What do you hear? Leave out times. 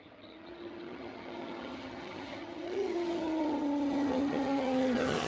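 MV Agusta F3 675 racing motorcycle's inline three-cylinder engine at race revs, passing close by several times, the engine note climbing and dropping as it comes through and changes gear. The sound cuts off abruptly between one pass and the next.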